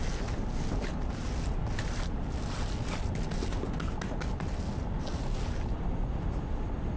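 Squishing and scraping of hands mixing minced meat in a steel bowl, with a few sharp clicks near the middle, over a steady low rumble. The squishing stops about five and a half seconds in, leaving only the rumble.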